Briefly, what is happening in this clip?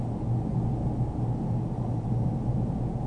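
Steady low rumble of background room noise.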